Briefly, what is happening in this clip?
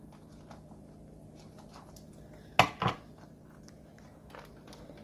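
Kitchen scissors snipping through a plastic vacuum-sealed fish bag.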